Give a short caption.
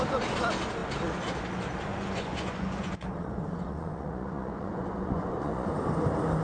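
Heavy diesel semi-trailer trucks driving past close by: a steady low engine drone under loud tyre and road noise.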